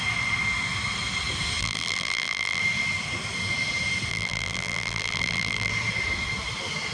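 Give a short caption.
F-16 Fighting Falcon jet engines running on the ground, a steady high-pitched whine over a low rumble.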